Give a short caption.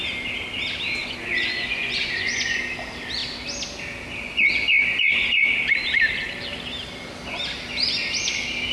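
Small birds chirping and twittering in bouts of quick, high notes, with a faint steady low hum underneath.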